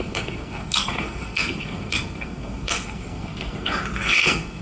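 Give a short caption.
Close-miked mouth sounds of someone eating saucy hot wings: irregular wet lip smacks and chewing clicks.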